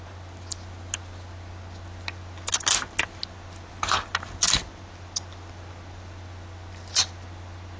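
Gloved hands handling a wine glass: a cluster of clicks and short rustles about two and a half to four and a half seconds in, and one sharp tap near the end, over a steady low hum.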